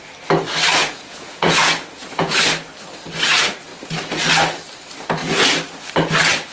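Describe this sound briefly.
Metal bench plane taking shavings off a wooden board in repeated strokes.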